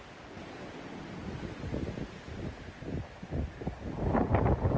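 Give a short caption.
Rough Baltic Sea surf breaking on a sandy beach, a steady rushing wash of waves.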